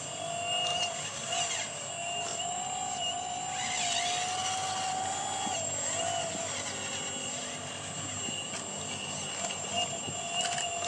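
Hydraulic pump of a radio-controlled Komatsu PC360 excavator model whining steadily, its pitch wavering and rising for a few seconds as the boom and bucket dig. A few sharp clicks come through.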